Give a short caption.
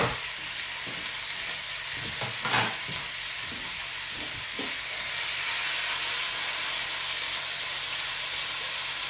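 Raw chicken strips frying in hot oil in a wok.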